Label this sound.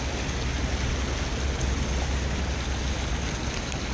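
pond aerator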